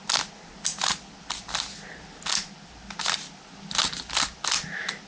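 A 3x3 plastic speedcube's layers being turned with fingertricks through the Sune algorithm (R U R' U R U2), using a pinch U: about ten short, sharp clacks at an uneven pace over a few seconds.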